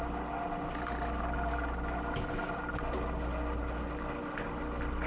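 A steady low hum, with a few faint, brief clicks and scrapes as a carbon fiber skid pipe is slid through the helicopter's plastic landing gear clamps.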